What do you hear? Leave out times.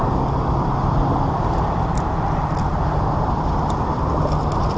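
A steady low rumble with a faint hum.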